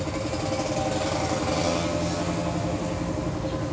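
A small engine idling steadily close by, with an even pulsing beat that swells a little in the middle.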